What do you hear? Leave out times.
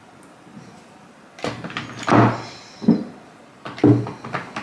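A run of knocks and clicks from objects being handled by hand.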